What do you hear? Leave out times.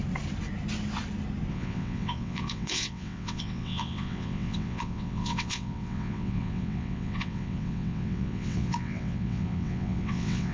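Scattered light metallic clicks and clinks of tappets and tools being handled while tappets are fitted into an engine block.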